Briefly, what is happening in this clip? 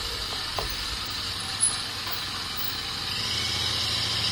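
Royal Enfield Interceptor 650's parallel-twin engine running at low speed in slow street traffic.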